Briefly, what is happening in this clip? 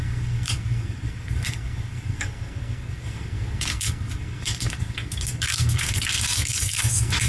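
Shiny plastic wrapper of a Fudgee Barr snack cake crinkling and tearing as it is pulled open.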